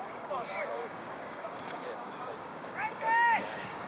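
Voices shouting across an outdoor soccer field: short calls about half a second in, then one loud, drawn-out shout about three seconds in, over steady open-air background noise.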